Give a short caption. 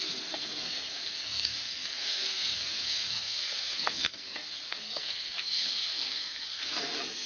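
Oyster mushrooms and vegetables sizzling in oil in a wok over an open fire, stirred and tossed with a wooden spatula.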